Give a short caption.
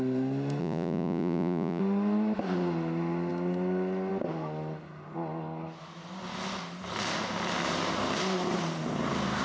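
Rally car engines at full throttle as cars pass one after another, among them a Ford Fiesta: revs climbing and dropping sharply again and again through gear changes.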